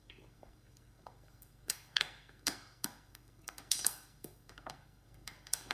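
Gulping water from a plastic water bottle: a run of short, sharp sounds from about two seconds in, roughly ten in all.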